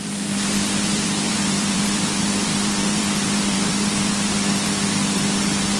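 Steady hiss of a light aircraft's headset intercom feed, with a faint steady hum underneath. The hiss swells up over the first second after the speech cuts off, then holds level.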